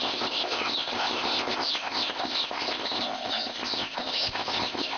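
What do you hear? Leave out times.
A flock of chickens pecking mash feed off a corrugated metal sheet: a dense, steady run of rapid beak taps, with a few clucks now and then.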